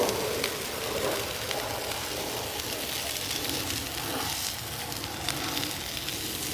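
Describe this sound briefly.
T-bone steak sizzling and crackling on the hot grate of a charcoal kettle grill over glowing briquettes.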